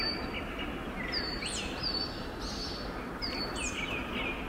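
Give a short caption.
Small songbirds chirping.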